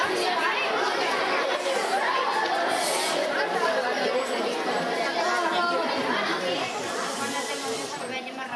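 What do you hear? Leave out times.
Many children's voices talking and calling out at once, a steady chatter with no single clear speaker, echoing in a large hall.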